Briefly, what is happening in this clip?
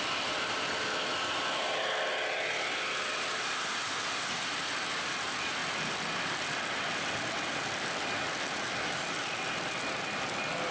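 Weaver O gauge model train, a Chessie System GE U25B diesel with coal hoppers and boxcars, running past on the layout's track: a steady rushing rumble of wheels and motors.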